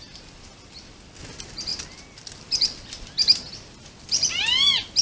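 Wild birds calling: scattered short high chirps, and near the end one louder slurred call that rises and falls in pitch.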